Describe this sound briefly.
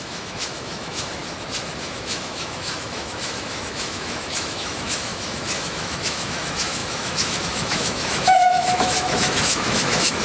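Narrow-gauge 2-6-0+0-6-2 Garratt steam locomotive G42 working along under steam.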